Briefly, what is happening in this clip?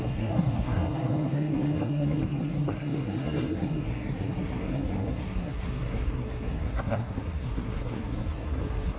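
Electric locomotive with its train running past: a steady rumble of wheels on rail, with a thin motor whine that falls slowly in pitch.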